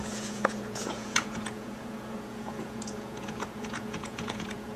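Typing on a computer keyboard: a few separate keystrokes, then a quicker run of light key clicks in the second half, over a faint steady hum.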